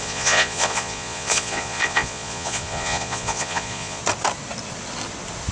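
Scattered small plastic clicks and taps as the relays in a motorcycle's relay box are handled and pulled out of their sockets, the loudest pair about four seconds in.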